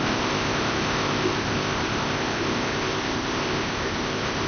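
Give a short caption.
A cascading waterfall rushing over rock ledges: a steady, even roar of falling water.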